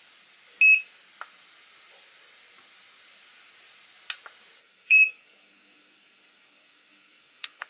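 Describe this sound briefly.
Hobby LiPo battery charger beeping as its keypad buttons are pressed to step through the menus.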